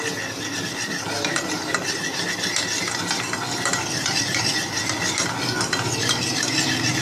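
A spoon stirring a tablespoon of milk into orange food colour, with light irregular clinks against the dish over a steady hiss.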